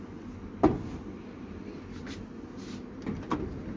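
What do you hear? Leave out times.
Scattered clicks and knocks of hands handling the plastic parts of an opened Sharp AR-6023N copier, over a steady low hum.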